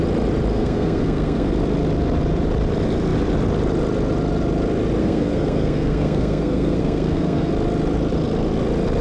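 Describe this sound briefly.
Kart engine heard onboard from the driver's seat, running hard throughout, its pitch rising and falling as the throttle is worked through the corners.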